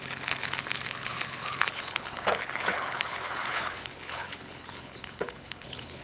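Small wood fire just lit in a portable fire pit, crackling with scattered sharp pops over a steady low background.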